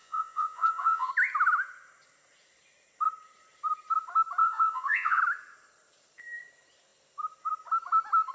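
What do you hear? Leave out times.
Birds singing.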